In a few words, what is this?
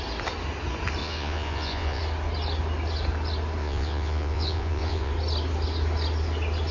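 birds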